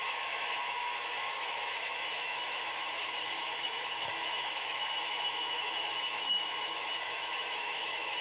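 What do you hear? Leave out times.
Commercial popcorn machine running with a steady blower-like whir.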